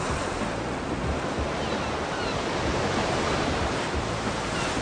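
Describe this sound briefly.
Ocean surf washing steadily onto a sandy beach, an even rush of breaking waves.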